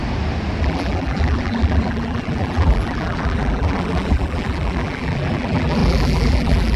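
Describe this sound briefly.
Steady low engine rumble with a constant hum under a wash of noise.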